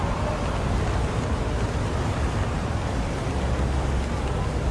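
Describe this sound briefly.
Steady rain over a low, continuous rumble of city traffic.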